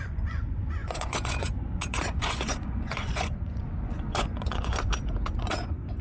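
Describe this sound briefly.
Clicks, snaps and light knocks of a clear plastic case being opened and the metal camera-cage parts and screwdriver inside being handled, over a steady low rumble.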